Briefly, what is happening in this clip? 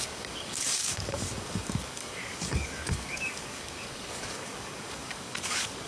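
Wooden sticks being handled and fitted together: a few light clicks and knocks of wood on wood.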